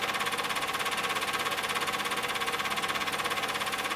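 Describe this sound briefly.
Steady mechanical whirring and clatter of a running film projector, unchanging in pitch and level.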